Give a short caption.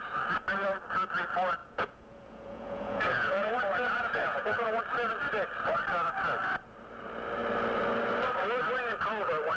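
Fire department two-way radio traffic.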